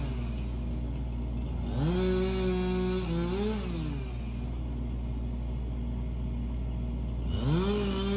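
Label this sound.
chainsaw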